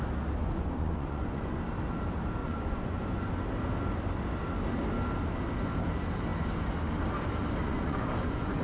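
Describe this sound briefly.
Steady low rumble of motor vehicles.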